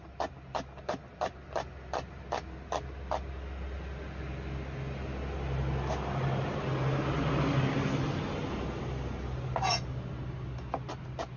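Kitchen knife slicing a white onion on a plastic cutting board, a regular knock of the blade on the board about three times a second. In the middle the chopping pauses while a passing vehicle swells up and fades away; a single louder clack comes near the end before the chopping resumes.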